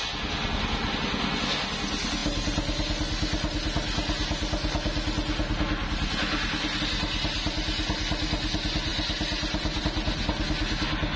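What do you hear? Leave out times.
Engine of a homemade vehicle-mounted circular sawmill running steadily.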